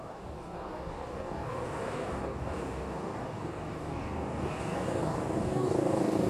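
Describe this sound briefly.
A motor vehicle passing close by on the street.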